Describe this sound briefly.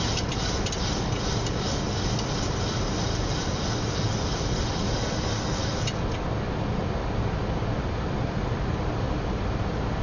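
Steady flight-deck noise of a Boeing 737NG on final approach with gear and flaps down: an even rush of airflow and engine sound heard inside the cockpit.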